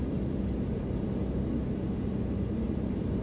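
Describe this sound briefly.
Steady low drone of a car driving at highway speed, heard inside the cabin: engine and tyre road noise at an even level.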